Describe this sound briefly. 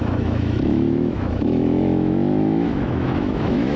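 Dirt bike engine revving up and dropping back repeatedly as it is ridden hard through the gears, with rattling and scraping from the bike over rough ground.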